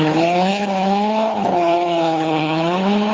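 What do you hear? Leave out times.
Rally car engine under hard driving, revving up and falling back over and over.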